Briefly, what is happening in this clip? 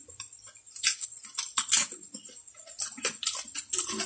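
Close-miked chewing of boiled saluyot (jute mallow) leaves: soft, wet, irregular mouth clicks and smacks.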